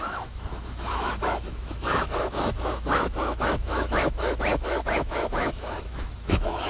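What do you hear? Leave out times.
A towel is scrubbed hard back and forth over cloth car-seat upholstery, wiping degreaser and dirt out of the fabric.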